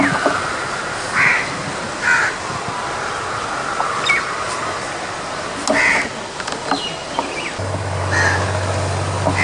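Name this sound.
crow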